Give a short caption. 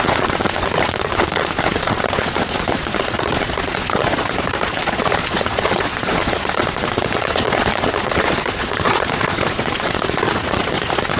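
Heavy rain falling on a tarp shelter: a dense, continuous run of separate drop strikes.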